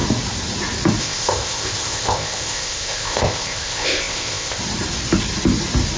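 Close-up eating sounds: someone chewing, with about nine short smacks at irregular intervals over a steady low hiss.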